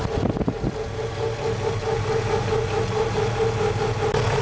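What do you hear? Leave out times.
Car engine idling, heard up close in the engine bay beside the drive belts and alternator, with a steady mid-pitched hum over the engine noise.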